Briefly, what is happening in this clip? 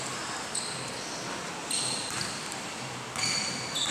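Basketball game on a gym court: the ball bouncing as it is dribbled and sneakers squeaking in short, high chirps on the floor, with the sound echoing around the hall.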